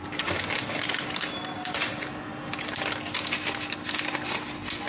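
Thin plastic packaging crinkling and crackling in irregular bursts as a small bag of drone propellers is handled and pulled open.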